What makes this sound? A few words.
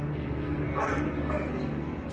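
dog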